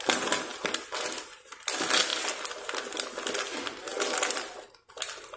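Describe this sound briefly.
Crinkling and crackling of a small foil snack packet being squeezed, turned over and pulled open by hand, coming in irregular bursts with short pauses.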